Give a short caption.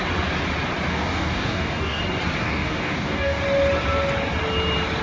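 Steady low rumble of harbour background noise.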